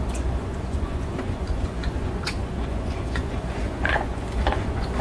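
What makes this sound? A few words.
mesh bag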